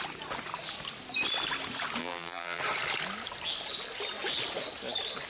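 Water splashing and sloshing in a series of irregular splashes, loudest between about one and a half and three seconds in.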